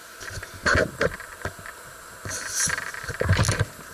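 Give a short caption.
Handling noise from a handheld camera: several separate dull thumps and knocks.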